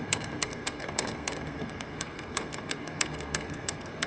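Small solenoid switch inside a Sony SL-100 Betamax deck being flicked back and forth by finger, clicking sharply about three to four times a second, to work cleaning alcohol into its contacts.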